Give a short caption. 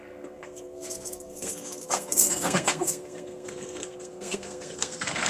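Model railway running on a layout: scattered clicks over a faint steady hum.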